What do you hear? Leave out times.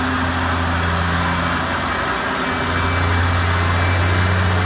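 Antique farm tractor engines running hard under load, pulling a weight-transfer sled.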